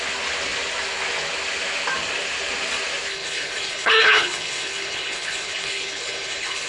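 Steel kitchen bowls clanking twice over a steady low hiss: a short, loud clank about four seconds in and another, sharper one near the end.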